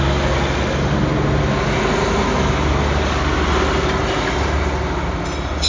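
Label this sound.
forklift engine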